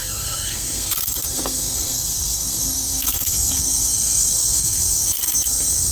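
Ratchet clicking in three short bursts about two seconds apart as it is swung back and forth to unscrew a plastic oil filter cover, over a steady high hiss.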